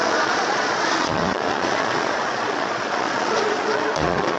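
Aerial fireworks shells bursting: two pairs of sharp bangs, one about one and a half seconds in and another near the end.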